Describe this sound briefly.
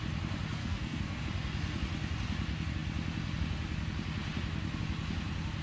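Steady low mechanical hum, like a motor running, under an even hiss.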